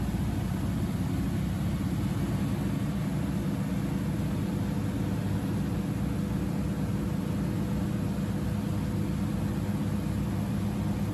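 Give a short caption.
Steady drone of a Grumman Goose flying boat's engines and propellers, heard from inside the cockpit at approach power while descending to a runway.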